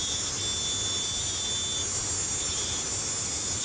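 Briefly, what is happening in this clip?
Insects calling: a steady, high-pitched buzzing chorus.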